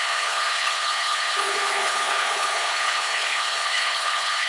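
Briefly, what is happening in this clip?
A Lee Hyun joinery machine's high-speed router spindle runs with a steady high whine as its straight bit cuts a row of slots into a solid-wood rail.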